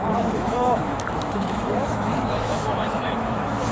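Distant voices of rugby players and spectators calling out across the pitch, over a steady background noise.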